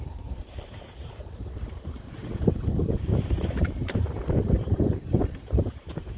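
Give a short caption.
Wind buffeting the microphone on an open boat, an uneven low rumble over choppy water, while an angler fights a fish on a bent rod.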